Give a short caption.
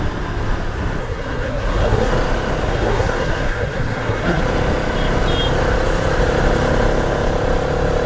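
Hero Karizma XMR 210's single-cylinder, liquid-cooled 210cc engine running under way, over a heavy rush of wind and road noise. The engine note drops out and returns several times, and it rises in pitch as the bike accelerates late on.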